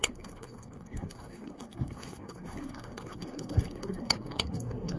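A metal fork clinking against a ceramic bowl: one sharp clink about half a second in and two more close together near the end, over a low background murmur.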